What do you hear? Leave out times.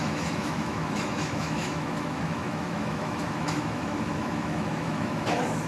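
Steady fan-like hum of kitchen background noise, with a few light clicks and clinks of cookware being handled at the counter.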